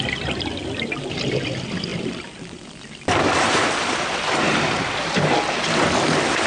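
Muffled underwater sound of a scuba dive, quiet and faintly crackly. It cuts off suddenly about halfway through to louder open-sea noise: choppy water and spray splashing around a dive boat.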